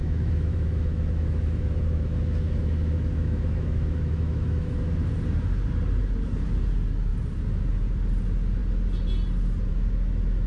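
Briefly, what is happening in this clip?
Engines idling steadily in stopped traffic: a Honda motorcycle at rest right beside an idling city bus, a constant low hum.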